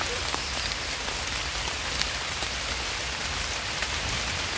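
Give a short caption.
Steady rain falling on leaves and foliage, a dense, even hiss of drops.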